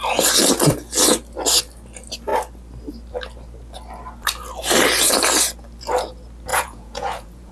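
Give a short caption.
Close-miked chewing and mouth sounds of someone eating rice and beef masala curry by hand: many small wet clicks and smacks.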